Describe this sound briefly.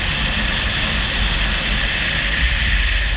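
Car driving steadily along a road: continuous tyre and engine noise with a deep rumble, unchanging throughout.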